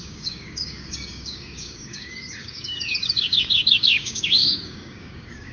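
Small birds chirping: a string of short, high, falling chirps, with a louder rapid run of notes from about two and a half to four and a half seconds in.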